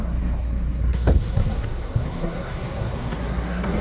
Da'an District, Taipei - soundwalk
MRT stations, from Zhongxiao XinshengSony to Guting, PCM D50 + Soundman OKM II
台北市 (Taipei City), 中華民國, 22 June